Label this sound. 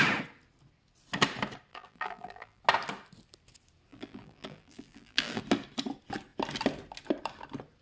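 food processor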